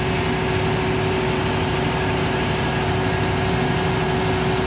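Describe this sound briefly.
Cummins diesel engine of a 750 kVA generator set running steadily under electrical load, a loud even drone with one strong steady tone over it.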